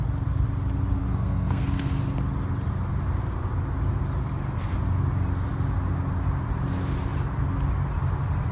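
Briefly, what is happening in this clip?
Bumblebee buzzing low from its fast-beating wings, the buzz coming and going as it moves among the flowers, over a steady high-pitched insect chorus.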